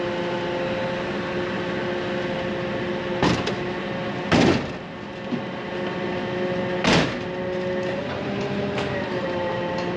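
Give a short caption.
Steady machine hum with a few fixed tones.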